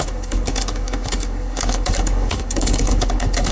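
Typing on a computer keyboard: irregular keystroke clicks, getting denser and quicker about halfway through.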